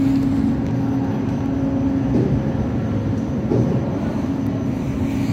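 Wheeled suitcases rolling across a hard terminal floor: a steady rumble with a few light knocks, over a steady low hum.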